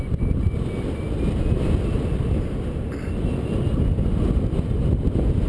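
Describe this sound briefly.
Wind rushing over the microphone of a paraglider in flight. Behind it, a variometer beeps quickly, its pitch slowly rising: the sign of a glider climbing in lift.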